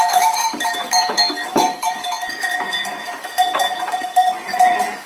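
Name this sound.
sheep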